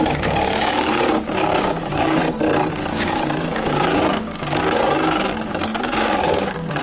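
Beyblade Burst string launcher ripped: a loud whirring rip at the start as the string pulls out. Then the launched Beyblade spins and rattles on the plastic stadium floor, rising and falling in loudness.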